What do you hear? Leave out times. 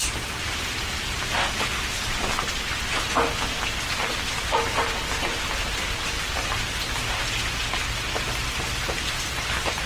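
Rain falling steadily, with scattered sharper drips and clicks.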